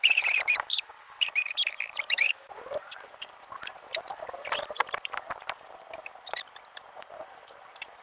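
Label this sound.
water splashing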